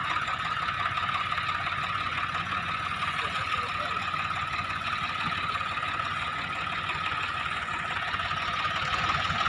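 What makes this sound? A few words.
tractor engine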